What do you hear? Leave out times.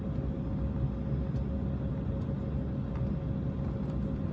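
Jet airliner cabin noise while taxiing.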